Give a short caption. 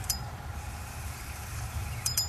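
About six small, sharp metallic clicks and clinks as spinning fishing tackle is handled at the reel and line, over a low steady rumble.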